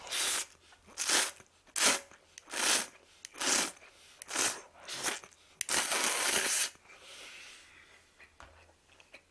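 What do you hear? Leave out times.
A person slurping buckwheat noodles (makguksu).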